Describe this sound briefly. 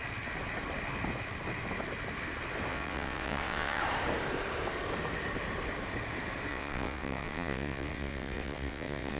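Steady riding noise from a mountain bike on the move: wind rushing over the camera microphone with the rolling rumble of the tyres.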